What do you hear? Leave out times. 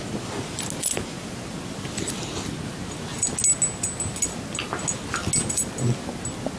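Metal collar tag and ring jingling in short clinking bursts as a cat and a dog wrestle.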